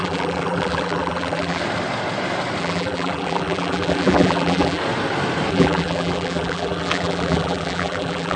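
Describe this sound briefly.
2008 Toyota Tundra's 5.7-litre V8 idling steadily.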